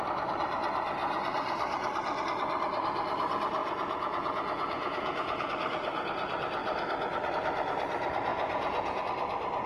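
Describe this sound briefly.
Model diesel locomotive running along the track, its electric motor and gears whining steadily, the pitch slowly rising and falling.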